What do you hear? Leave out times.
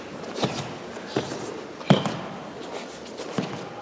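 Karate gi snapping sharply with fast strikes and a kick in a kata, mixed with thuds of bare feet on the mat: about eight quick cracks and thumps.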